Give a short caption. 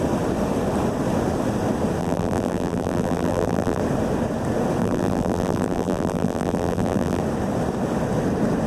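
Steady road and wind noise inside a car cruising at highway speed, an even rush with no changes.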